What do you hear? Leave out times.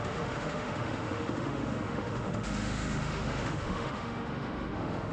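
Small 212cc single-cylinder four-stroke engine running steadily under way, driving the boat's inboard surface-drive propeller.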